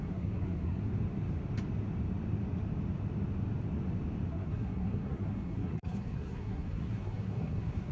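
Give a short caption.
Steady cabin noise of a Boeing 787-9 airliner in cruise: an even, low rumble of engines and airflow heard from a passenger seat.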